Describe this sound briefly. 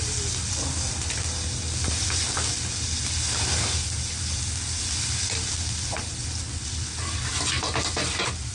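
Eggs sizzling steadily as they fry in a hot pan.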